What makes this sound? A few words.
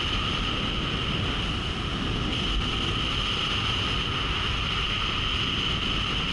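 skis on snow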